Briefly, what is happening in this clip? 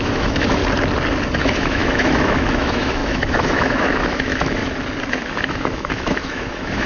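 Mountain bike on the move.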